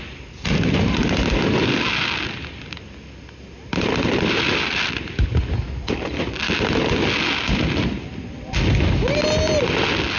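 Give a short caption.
Aerial fireworks shells going off in quick succession: sharp bangs and crackling, each trailing into a low rumbling echo.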